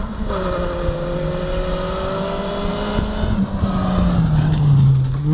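A Ford Fiesta rally car at full throttle on a gravel road. The engine note dips briefly about half a second in, then climbs steadily, and falls as the car passes close by at its loudest near the end, with the hiss of tyres on gravel.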